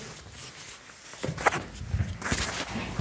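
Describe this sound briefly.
Handling noise from a camera being moved about and covered: rubbing and rustling with a few sharp knocks.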